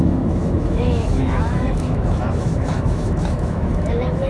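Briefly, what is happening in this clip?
Steady road and engine rumble inside the cabin of a car driving along a highway, with short snatches of voice.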